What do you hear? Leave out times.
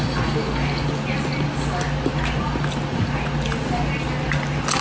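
Biting into and chewing boiled corn on the cob: faint crunching and moist chewing clicks.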